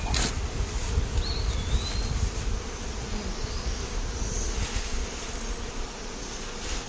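Honey bees buzzing steadily around an opened hive as frames are being moved, a dense, even hum with a single click a little under half a second in.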